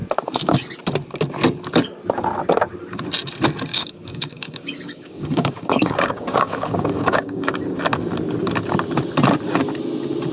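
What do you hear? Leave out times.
Plastic air intake box and intake hose being handled and fitted back into a Toyota Prius engine bay: scattered clicks, knocks and rattles of hard plastic parts.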